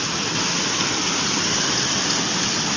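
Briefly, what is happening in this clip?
Rushing stream water.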